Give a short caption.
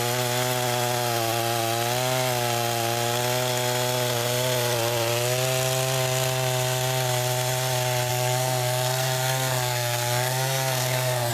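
Stihl chainsaw cutting deep into a large oak log, its engine held under load at a steady pitch with a slight waver.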